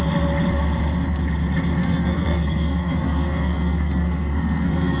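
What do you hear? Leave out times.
Steady low rumble of a vehicle in motion on a wet road, heard from a camera riding on it.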